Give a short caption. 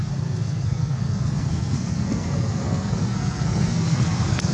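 Steady background road traffic.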